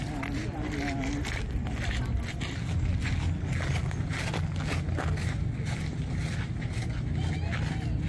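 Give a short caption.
Indistinct voices of people talking in the background, over a steady low rumble, with scattered short clicks throughout.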